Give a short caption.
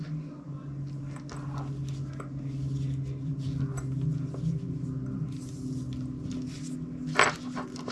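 Soft rustling and scattered light clicks of paracord being handled and tucked through the weave of a woven paracord dog collar, over a steady low hum.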